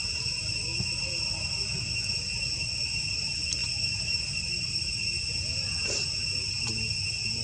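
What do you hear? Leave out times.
Insects shrilling in a steady, high-pitched chorus over a low, even rumble, with a few brief clicks.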